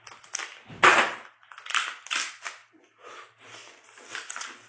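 Cooked lobster shell cracked and torn apart by hand: a loud crunch about a second in, then several smaller cracks and crackles.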